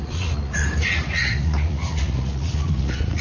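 Shih Tzu puppy whimpering: several short, high-pitched whines about half a second in and again near the end, over a low rumble.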